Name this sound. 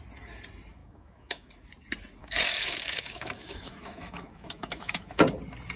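power tool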